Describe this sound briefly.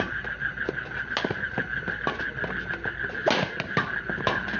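Badminton rally.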